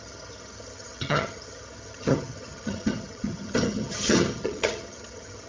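Kitchen clatter as a wooden cutting board goes into a steel sink and a plate is set down on a glass-ceramic hob: a string of separate knocks and clinks, thickest and loudest about three and a half seconds in.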